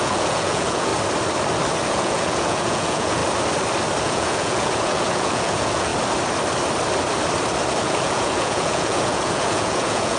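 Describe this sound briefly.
Creek water rushing over a small rocky cascade into a pool: a steady splashing roar that does not change.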